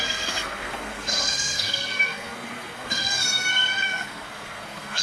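Cat meowing over and over: high-pitched meows about a second long each, coming roughly every two seconds, each dropping a little in pitch toward its end.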